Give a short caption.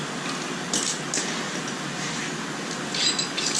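Light metallic clinks of small steel bolts and a hand tool being handled as the 10 mm bolts come off an engine cover: a few single clicks.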